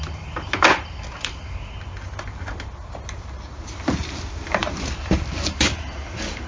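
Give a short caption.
Saw chain links clicking and rattling against the bar and sprocket cover as a new titanium chain is fitted on a chainsaw by hand, with a few sharper metal knocks.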